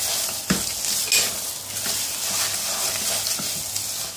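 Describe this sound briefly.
Spatula stirring and scraping thick almond burfi dough in a nonstick pan, with the freshly added ghee sizzling softly.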